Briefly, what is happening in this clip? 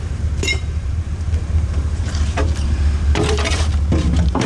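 A steel shovel scraping across brick pavers and scooping litter.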